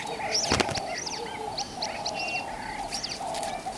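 Several birds chirping and whistling in short, high calls over a steady mid-pitched hum, with one sharp click about three-quarters of a second in.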